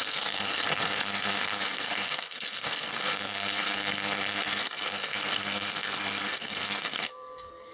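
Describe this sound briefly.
Stick-welding arc from a KVAZARRUS 210 inverter welder, burning an Arsenal electrode.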